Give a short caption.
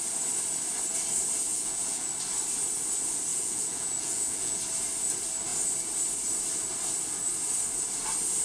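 Steady running noise of a crab-processing line's conveyors and machinery, a strong high hiss over a lower rumble.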